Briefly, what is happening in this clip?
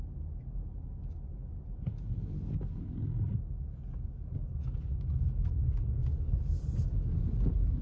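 Car cabin road noise.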